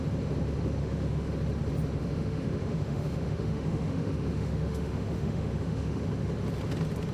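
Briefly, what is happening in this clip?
Caterpillar C13 ACERT diesel engine of a NABI 40-foot transit bus heard from on board, running with a steady, unchanging engine note.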